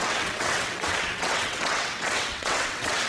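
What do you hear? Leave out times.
Audience applauding after a piece.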